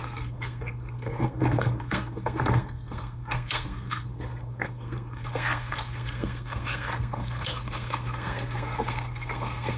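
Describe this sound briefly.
Close-up eating sounds: a person chewing and tearing into a fried chicken thigh, with scattered sharp clicks and crunches over a steady low hum.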